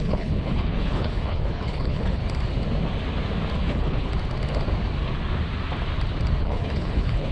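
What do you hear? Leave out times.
A vehicle driving on a dirt road, its engine and wind on the microphone making a steady rumble.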